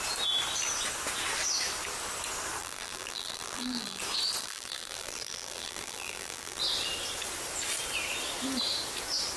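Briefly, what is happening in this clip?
Birds chirping in short, scattered high calls over a steady outdoor hiss, with a few sharp clicks.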